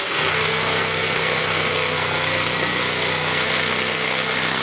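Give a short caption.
A drill briefly boring through plywood.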